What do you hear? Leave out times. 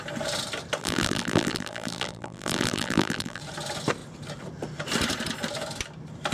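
Briggs & Stratton 60102 2 hp single-cylinder engine being pull-started on choke.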